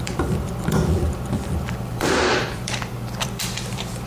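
A paintless dent repair mini lifter pulling on a hot-glued tab on a car door: light clicks from the tool, then a sharp pop about two seconds in as the pull lets go, with a short rattling tail.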